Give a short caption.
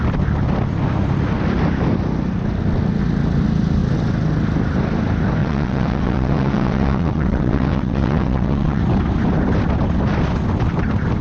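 Racing go-kart engine running hard at speed, heard from on board, its note dipping and rising a little with throttle through the corners, with wind rushing over the camera microphone.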